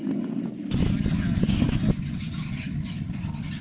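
Freight train wagons in a rail yard: a steady low rumble that becomes heavier about a second in, with a few short metallic knocks over the next second.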